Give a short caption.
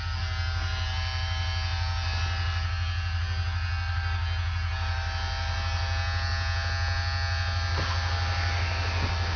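Small electric blower running steadily, a low hum with a whine of several steady tones, driving the smoke of a smouldering Apiwarol varroa-treatment tablet into a beehive.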